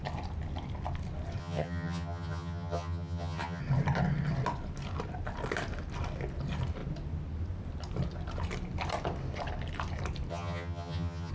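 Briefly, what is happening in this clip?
Doberman eating raw chicken from a glass bowl: wet smacking and chewing, with irregular sharp clicks of teeth and meat knocking against the glass.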